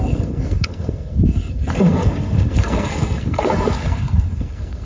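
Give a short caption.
Water lapping and slapping against the hull of a small fishing boat.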